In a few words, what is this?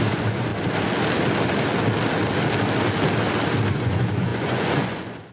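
rain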